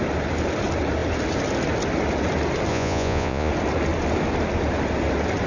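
A small stream's water running, a steady even rush with a low rumble beneath.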